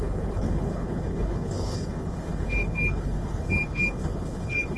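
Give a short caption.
MAN TGX semi-truck's diesel engine and tyres running steadily at low speed, heard inside the cab.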